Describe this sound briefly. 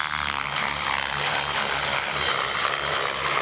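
AHF Aeolus 600 electric RC helicopter in flight: a steady high whine from its brushless motor and drive over the rush of its spinning rotor blades.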